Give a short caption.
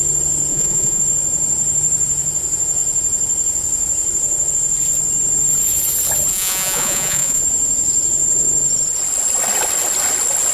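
A chorus of crickets or cicadas shrilling steadily on one high-pitched tone.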